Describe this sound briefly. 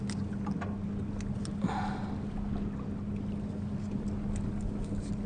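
A steady low motor hum over a rumbling background.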